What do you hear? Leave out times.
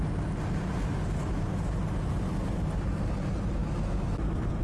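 Road, engine and wind noise inside a moving vehicle's cabin at highway speed, a steady low hum under a rushing hiss.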